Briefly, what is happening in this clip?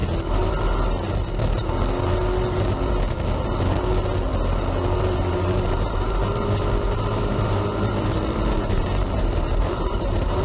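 IMCA Hobby Stock race car engine at racing speed, heard loud from inside the cockpit. Its pitch rises and falls as the car runs through the turns and down the straights.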